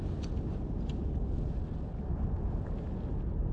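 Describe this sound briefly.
Wind buffeting the microphone: a steady low rumble.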